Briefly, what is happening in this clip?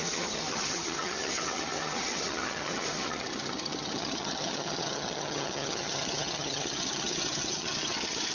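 Model railway train running past at close range: a steady hiss with rapid clicking of the wheels over the rail joints.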